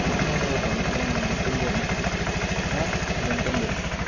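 Honda Vario 110 single-cylinder scooter engine idling steadily. The tick-tick of the faulty tensioner is gone now that the tensioner has been replaced.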